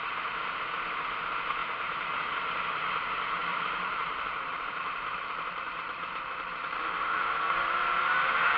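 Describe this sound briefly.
Kawasaki KMX 125's two-stroke single-cylinder engine running under way.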